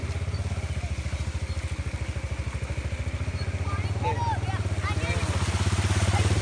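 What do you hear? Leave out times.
A motorcycle engine running steadily at low speed, with distant voices now and then.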